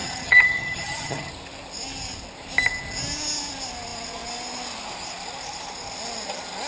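Radio-controlled off-road model cars running on a dirt track, their motors whining and rising and falling in pitch as they speed up and slow down, louder near the end. Two short, sharp beeps about two seconds apart cut through, the first about half a second in.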